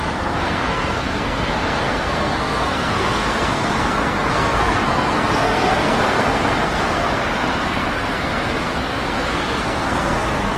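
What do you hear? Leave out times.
Steady city road traffic noise: a continuous wash of cars and other motor vehicles passing, swelling slightly a few times as nearer vehicles go by.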